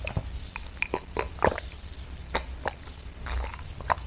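Close-miked mouth sounds of a person eating and drinking: sips and swallows of water with chewing, heard as scattered small clicks.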